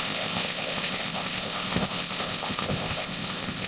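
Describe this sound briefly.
Ground spices frying in hot oil in a steel pot, a steady sizzle, with a spatula stirring and scraping the pot now and then.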